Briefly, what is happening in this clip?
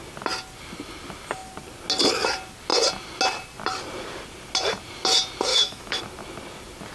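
Spatula scraping and knocking against a metal wok as stir-fried chicken and vegetables are pushed out onto a plate: a run of sharp clinks and scrapes, some of them ringing briefly.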